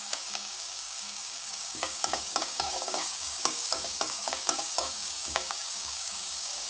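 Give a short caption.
Chopped onions sizzling steadily in hot oil in a pan.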